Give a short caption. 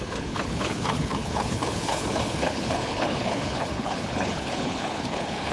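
Steam locomotive hauling a passenger train past, with steam hissing and the wheels clattering on the rails.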